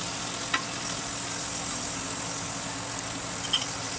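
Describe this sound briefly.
Shrimp sizzling in hot oil in a frying pan, over a steady low hum, with a couple of faint utensil ticks.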